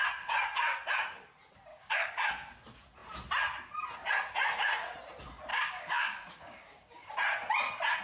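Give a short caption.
A dog barking repeatedly, in quick runs of several barks separated by short pauses.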